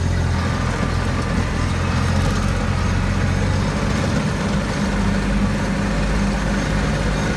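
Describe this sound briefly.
A small farm tractor's engine runs steadily as the tractor drives along, heard from the driver's seat.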